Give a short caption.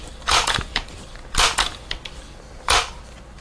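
Crosman 2100 Classic multi-pump air rifle being loaded and charged.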